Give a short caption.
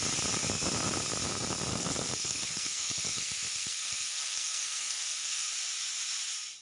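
Stovetop pressure cooker whistling: steam jets out past the weighted whistle valve in a loud, steady hiss.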